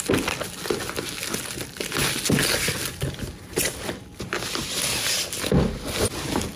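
Clear plastic film crinkling and tearing as hands pull it off a cardboard box, irregular crackles with a few sharper knocks and a brief lull a little past halfway.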